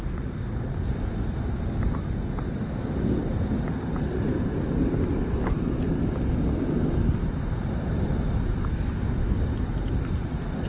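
Steady rush of water pouring through a dam spillway, mixed with wind buffeting the microphone.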